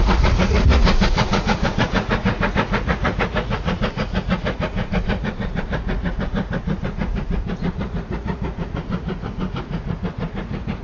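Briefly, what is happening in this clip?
GWR 4500-class small prairie tank locomotive 4555 working under steam, its exhaust beats in a fast, even rhythm.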